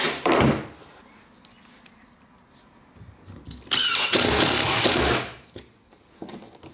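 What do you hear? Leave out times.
Cordless drill driving screws into wood in four short runs of the motor.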